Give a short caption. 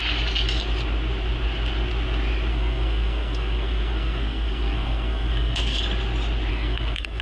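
A metal spoon stirring and scraping through thick chicken-and-dumpling broth in a stainless steel stockpot, with irregular sharp clinks against the pot's side and bottom. A steady low hum runs underneath.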